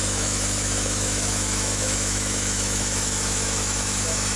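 Electric air pump running steadily to oxygenate a basin of eel fry, giving an even motor hum with a constant hiss above it.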